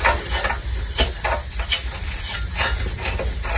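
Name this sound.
ratchet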